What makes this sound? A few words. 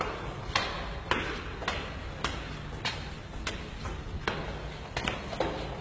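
footsteps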